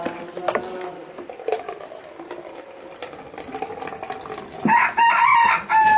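A rooster crowing: a few quick loud notes, then one long held note that sinks slightly in pitch, about four and a half seconds in. Before it there are a few faint clinks of spoons against bowls.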